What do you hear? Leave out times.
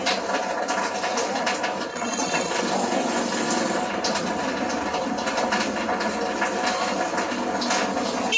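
Busy street-market ambience.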